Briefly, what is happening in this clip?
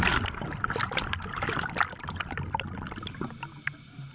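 Scuba diver's regulator exhalations underwater.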